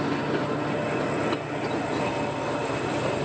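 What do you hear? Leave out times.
Korail passenger train approaching and passing.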